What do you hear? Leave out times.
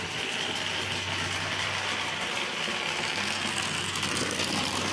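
Hornby OO gauge BR Class 7MT model steam locomotive running along the track.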